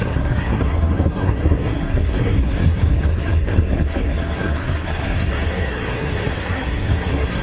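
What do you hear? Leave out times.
A long freight train's cars rolling past: covered hoppers, an autorack and tank cars. Their steel wheels make a steady loud rumble on the rails, with repeated clicks over the rail joints.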